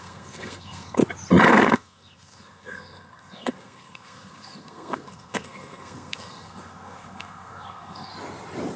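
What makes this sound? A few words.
horse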